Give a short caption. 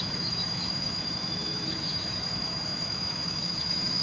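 Outdoor ambience with insects droning steadily at a high pitch.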